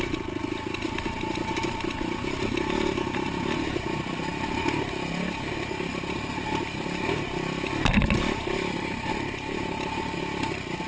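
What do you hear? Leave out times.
Dirt bike engine running steadily, with clattering.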